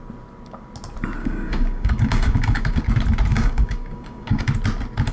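Typing on a computer keyboard: a quick, irregular run of key clicks starting about a second in.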